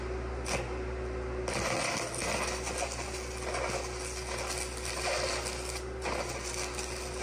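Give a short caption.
A bundle of 1/8-inch 7018 stick electrodes burning at 800 amps.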